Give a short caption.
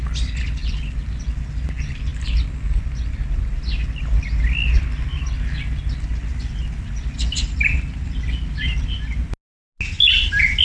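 Several birds chirping and singing in the early-morning dawn chorus, quick short calls and trills over a steady low rumble.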